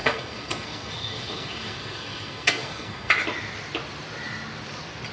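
A spoon stirring poha (flattened rice) in a pan, knocking against the pan's side about five times, loudest in a cluster around the middle.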